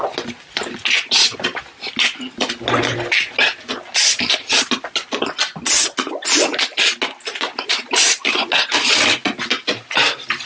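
Handling noise from a handheld phone being carried and moved about: an uneven run of short clicks, bumps and rustles.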